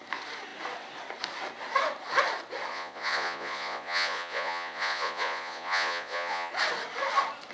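A sponge is rubbed back and forth over resin-wetted carbon fibre cloth on a model aircraft wing, working the resin into the weave. The rubbing strokes come about twice a second.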